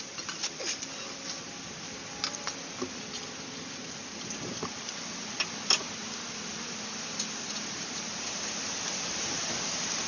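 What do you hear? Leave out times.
Hand tools clinking and knocking against an aluminium scooter rack in scattered sharp metallic clicks.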